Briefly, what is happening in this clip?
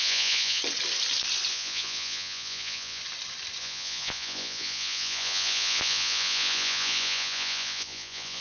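Katla fish steaks sizzling in hot mustard oil in a pan, a steady frying hiss, with a few light clicks and scrapes of a metal spatula against the pan.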